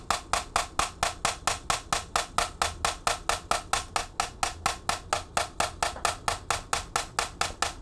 Sound effects > Objects / House appliances
OBJMisc-Blue Snowball Microphone, CU Clapperboard, Applause Nicholas Judy TDC
foley, Blue-Snowball, Blue-brand